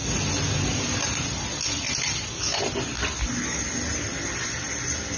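Cumin seeds sizzling in hot oil in a kadai on a low flame: a steady hiss with scattered small pops and crackles.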